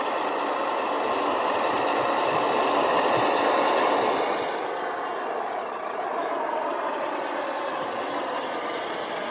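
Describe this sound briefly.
Radio-controlled Humvee-style 4x4 model driving on asphalt, its motor and drivetrain running steadily.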